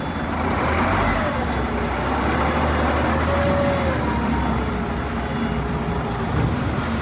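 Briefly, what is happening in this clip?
Komatsu GD705A motor grader's diesel engine running steadily as the grader drives down off a lowboy trailer.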